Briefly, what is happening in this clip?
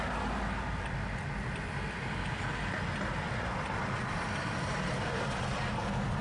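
Steady road and engine noise of a car driving through city traffic, heard from inside the cabin.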